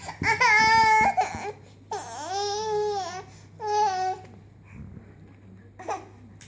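Twin babies squealing: three long, high-pitched infant cries in a row, the middle one the longest and rising then falling in pitch, with fainter babbling afterwards.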